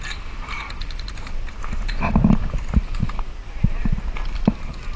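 A run of sharp, irregular clicks with dull thumps among them, the thumps heaviest around the middle.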